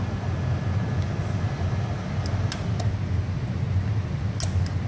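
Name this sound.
power switch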